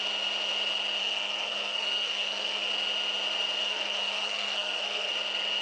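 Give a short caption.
Kobalt 24V brushless cordless belt sander running steadily with a whine while a slice of red cedar is held against its moving belt, the wood rubbing on the abrasive.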